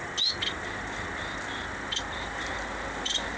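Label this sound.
finch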